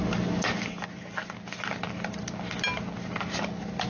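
Cap of a plastic squeeze bottle of salad dressing being worked open by hand: a few separate sharp clicks, the loudest under a second in, and a short squeak near the end, over a low steady hum.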